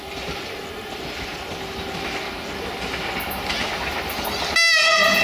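Train approaching and growing louder, then about five seconds in a loud train horn blast starts, a single note that dips slightly and then holds.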